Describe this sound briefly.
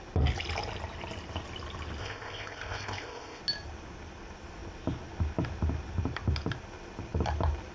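Kitchen clatter of dishes and utensils with a run of quick knocks.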